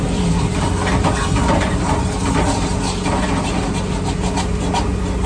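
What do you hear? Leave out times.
A spatula stirring and scraping in a metal pan on a gas stove, with an irregular scratchy clatter, over a steady low electrical hum.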